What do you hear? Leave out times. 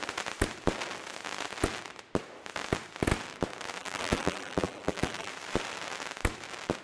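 Pyroland Crackling Cartel firework battery firing. A sparking fuse hisses.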